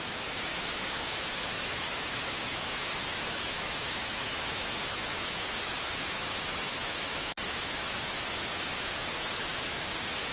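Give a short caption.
Analog television static: a loud, steady hiss, strongest in the high end.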